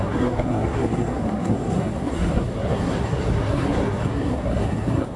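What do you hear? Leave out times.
Autorack freight cars rolling past close by, their steel wheels running on the rails in a steady, loud rumble.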